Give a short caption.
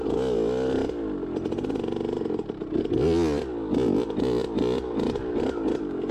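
Kawasaki KX65's two-stroke single-cylinder engine being ridden hard.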